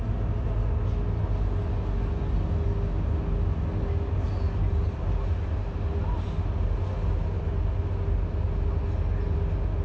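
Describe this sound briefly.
Scania K230UB city bus, with its five-cylinder diesel, heard from inside the passenger cabin while under way: a steady low engine and road rumble.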